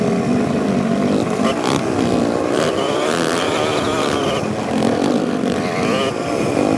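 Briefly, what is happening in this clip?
Several off-road dirt bikes running along a trail, their engine notes rising and falling with the throttle.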